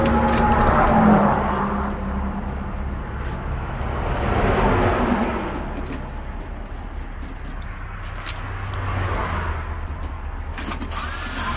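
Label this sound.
truck engine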